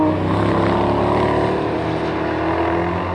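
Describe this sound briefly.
Track-day cars accelerating hard past on a race circuit, engines revving up and shifting gears. There are two loud passes.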